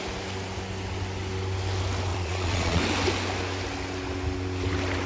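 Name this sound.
waves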